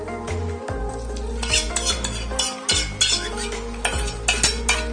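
A spoon scraping hot tempering out of a stainless steel kadai into palak paneer gravy: a quick run of metal scrapes and clinks from a little under two seconds in, with some sizzling as the hot oil meets the gravy.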